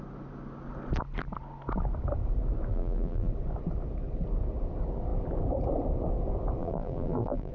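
A faint steady low hum, then from about one and a half seconds in, loud churning and gurgling water with many scattered knocks, as of objects being moved through water.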